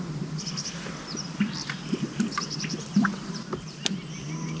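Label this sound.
water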